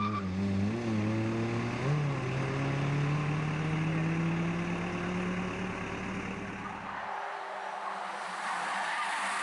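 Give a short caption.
Suzuki Swift rally car's engine revving hard through bends, its pitch climbing and dropping with throttle and gear changes, with tyres squealing.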